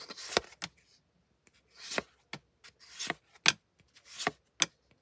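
Pokémon trading cards being flipped through by hand, one card slid across the stack about once a second. Each slide gives a short papery swish of card rubbing on card, with a few sharp light taps between them.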